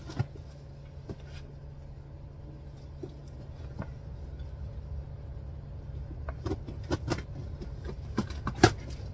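Cardboard box wrapped in packing tape being torn open by hand: irregular crackles, rips and knocks of tape and cardboard, busiest in the second half, over a steady low hum.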